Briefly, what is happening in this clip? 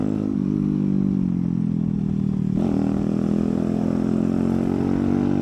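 Kawasaki Z125 Pro's 125 cc single-cylinder four-stroke engine running through an aftermarket exhaust while being ridden: the revs rise and fall with the throttle and gear changes.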